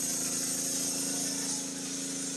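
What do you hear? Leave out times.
Homemade sawmill driven by a small petrol engine, running and cutting a log, with a loud high hiss from the blade in the wood over a steady engine note.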